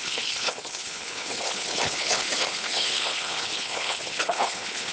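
Tilapia fillets pan-frying in oil, a steady sizzling hiss, with a few light knife taps on a plastic cutting board as a red onion is sliced.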